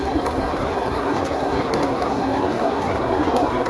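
Accucraft Sabrina live steam locomotive chuffing steadily, its exhaust beat strengthened by a Summerlands Chuffer in the blast pipe, with the small clicks of a train of cars rolling on the track.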